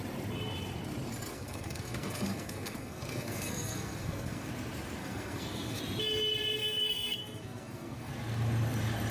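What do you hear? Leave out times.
Street traffic.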